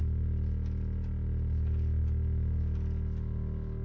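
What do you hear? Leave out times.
A steady low droning hum made of several held tones, with faint irregular clicks and ticks over it.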